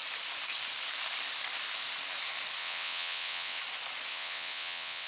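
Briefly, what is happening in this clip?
Bacon sizzling steadily on a hot Blackstone tabletop flat-top griddle, a continuous frying hiss.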